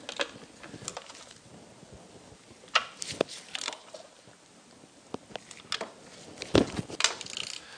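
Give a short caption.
Small hand ratchet with a socket clicking in short, irregular runs as bolts on a plastic spark plug cover are snugged down, with a few louder sharp clicks along the way.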